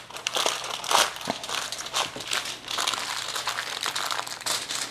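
Aluminium foil crinkling and crumpling in irregular bursts as hands fold it and press it tight around a rack of spare ribs.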